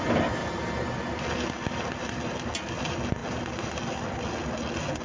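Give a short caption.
Stick-welding arc crackling steadily as the electrode burns along a round pipe.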